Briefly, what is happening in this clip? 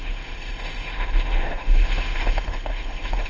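Downhill mountain bike ridden fast over a rocky dirt trail: a steady rumble of tyres on dirt and stones, with rattling and wind buffeting the helmet camera's microphone.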